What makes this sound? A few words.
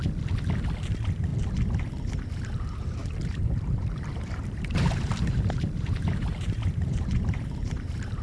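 wind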